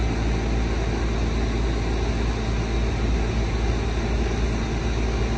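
Steady low rumble with an even hiss, without distinct events.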